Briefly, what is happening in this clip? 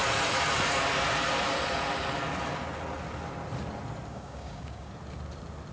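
Firework fountain from a Lesli Bestseller 'Big Show' pack spraying sparks with a loud, steady rushing hiss.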